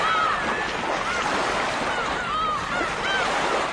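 Surf washing steadily, with short high bird cries repeating every half second or so.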